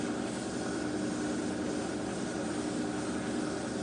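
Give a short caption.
Fan-cap airbrush hissing steadily as it sprays Mr Hobby Surfacer 1000 primer at about 20 psi.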